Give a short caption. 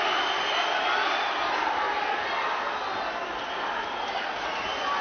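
Boxing arena crowd: a steady din of many voices shouting and cheering.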